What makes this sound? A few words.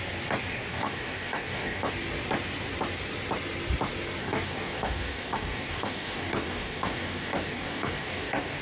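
metronome click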